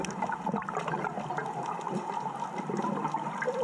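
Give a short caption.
Underwater sound of a scuba dive.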